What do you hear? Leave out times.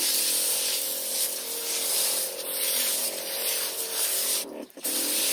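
Powered sprayer wand hissing as it sprays liquid nutrient solution onto the soil around soybean seedlings, over a steady hum from the sprayer.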